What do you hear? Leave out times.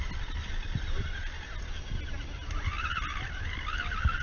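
Whine of a quadcopter drone's propellers, wavering up and down in pitch as the motors adjust, with wind rumble and buffeting on the microphone.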